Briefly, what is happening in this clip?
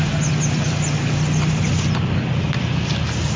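Wind on the phone's microphone, a steady low rumble.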